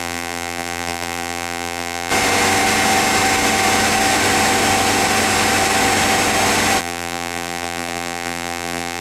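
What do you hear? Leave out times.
8 mm film projector running.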